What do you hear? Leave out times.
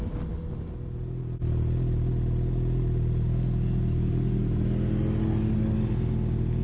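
Suzuki GSX-R750 inline-four sport-bike engine running under way, its pitch gently rising and falling with road and wind noise.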